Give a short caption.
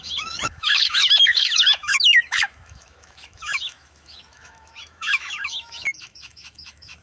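Common mynas and house crows calling as they feed.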